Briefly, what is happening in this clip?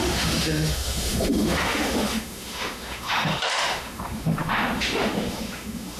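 A congregation settling into their seats.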